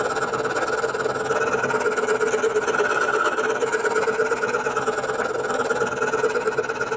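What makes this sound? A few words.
file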